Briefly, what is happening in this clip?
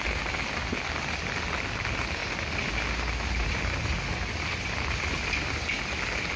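Steady rush of a swollen, muddy river in flood after heavy rain, with water pouring from a drain outlet into it, over a low rumble.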